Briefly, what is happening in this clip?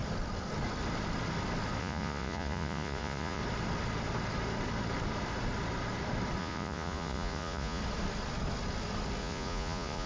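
VAZ-2109 engine running while the car drives, heard from inside the engine bay: a loud, steady mechanical din whose note shifts now and then with engine speed.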